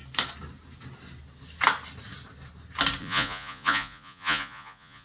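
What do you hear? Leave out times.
Sealant removal tool scraping old silicone out of the joint between a ceramic washbasin and wall tiles, in a series of short, sharp strokes.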